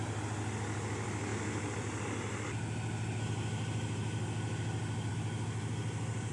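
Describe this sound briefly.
Tractor-driven wheat threshing machine running steadily with a low, even engine drone. The sound changes abruptly a few times.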